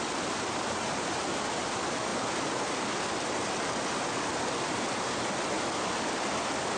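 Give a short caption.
Steady rush of water from a mountain stream tumbling over a waterfall and rapids, an even hiss with no breaks.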